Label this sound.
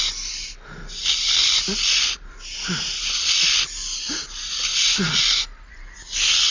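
owl chick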